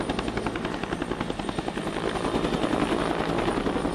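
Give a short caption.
Bell 212 twin-turbine helicopter with its two-bladed main rotor running at full power in a hover and climb under a long-line water bucket, giving a steady rhythmic rotor thump (the 'Teppichklopfer' carpet-beater beat) over a constant high turbine whine.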